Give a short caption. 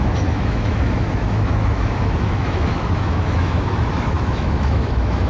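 Passenger train hauled by an EP1 electric locomotive rolling past: a steady low rumble of the coaches with wheels clattering over rail joints and points.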